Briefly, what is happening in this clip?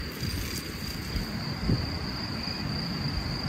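Insects chirping in a steady, high-pitched pulsing trill.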